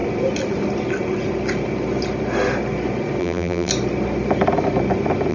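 A person chewing a mouthful of burger and fries, with faint scattered mouth clicks and a small cluster of them a little before the end.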